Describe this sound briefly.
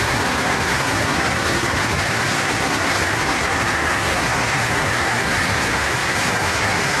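Heavy hailstorm: hailstones and rain pelting the ground in a loud, steady, unbroken hiss.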